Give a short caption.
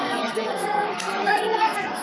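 Several voices calling and shouting at once across an outdoor rugby pitch, overlapping so that no words stand out.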